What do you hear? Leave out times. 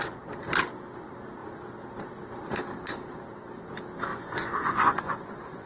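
Decal backing paper crinkling and fingers pressing and smoothing a peel-and-stick decal onto a paper model-rocket body tube: scattered short crackles and ticks.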